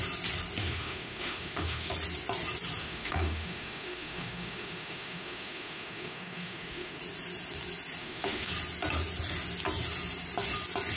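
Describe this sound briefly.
Wooden spatula stirring and tossing puffed rice in a metal pan: a steady dry rustle of the grains, with frequent scrapes and taps of the spatula against the pan.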